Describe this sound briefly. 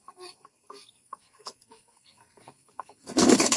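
A flock of pigeons on a loft floor: scattered light taps and rustles.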